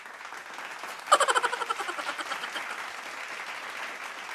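Crowd applause, starting softly, then swelling sharply about a second in and slowly fading.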